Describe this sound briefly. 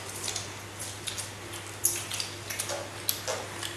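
Scattered light clicks, smacks and ticks of people eating grilled meat with their hands: chewing, tearing meat and fingers knocking on a metal tray, over a low steady hum.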